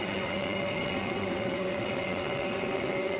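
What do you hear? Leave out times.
Rice husk grinding machine running steadily under load: a loud, even machine hum with a constant whine that does not change.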